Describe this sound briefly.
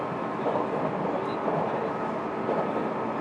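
Cabin running sound of a JR East 205 series electric train, heard inside its motor car: a steady drone of wheels on rail with an even hum from the running gear, at a constant speed.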